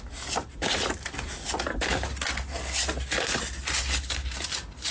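Paper banknotes being counted out by hand: a faint, irregular run of short, crisp flicks and rustles as bills are peeled off a stack and shuffled.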